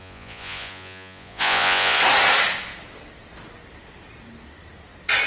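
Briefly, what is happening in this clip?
A stack of metal kitchen bowls worked by hand with a small metal utensil.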